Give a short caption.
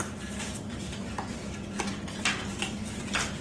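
A paper flexagon net being creased back and forth along each fold line by hand on a tabletop: irregular crackles, clicks and taps of paper and fingers, over a steady low hum.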